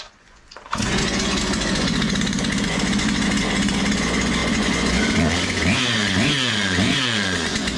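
Stihl 088 Magnum chainsaw engine, a big single-cylinder two-stroke running with no bar or chain fitted, bursts into life about half a second in and runs steadily. In the last few seconds it is revved up and down several times. The engine is running well now that its ignition coil has been moved.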